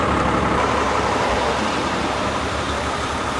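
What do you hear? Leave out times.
Steady vehicle engine hum with street noise.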